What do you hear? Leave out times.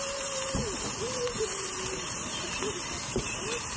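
Beef steaks sizzling on a hot cast-iron grill plate over charcoal, a steady hiss with a few sharp pops.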